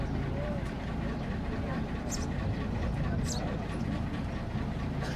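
Motorboat engine idling at the landing with a low, steady rumble, over the chatter of people waiting nearby.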